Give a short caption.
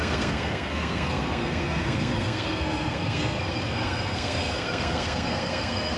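London Underground Northern line 1995-stock tube train pulling into the platform.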